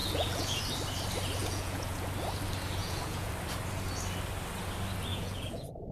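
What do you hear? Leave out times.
Outdoor ambience with scattered short high chirps over a low steady hum.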